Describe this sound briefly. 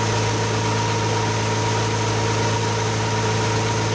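Gleaner combine running steadily at a constant pitch while unloading harvested oats into a wagon.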